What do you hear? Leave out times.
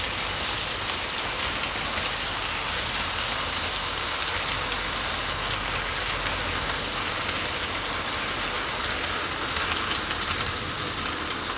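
00 gauge model King class locomotive running round the layout with its Pullman coaches.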